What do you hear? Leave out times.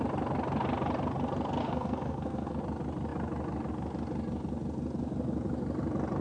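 Southern Region diesel-electric multiple unit ('Thumper') pulling away up a gradient, its English Electric diesel engine under power with a steady beat.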